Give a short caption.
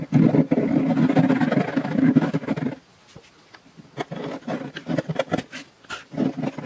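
Fine-toothed handsaw cutting across the edge of a wooden mandolin body.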